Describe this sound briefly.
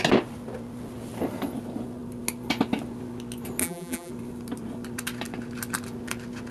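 Irregular metallic clicks and clinks of small machined aluminium parts, steel cap screws and an Allen key being handled and set down while a pneumatic fixture is disassembled.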